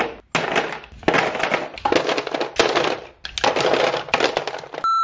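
A quick run of short clattering and rustling bursts, each starting and stopping abruptly, from things being handled and set into a drawer. Near the end comes a steady test-pattern beep about half a second long.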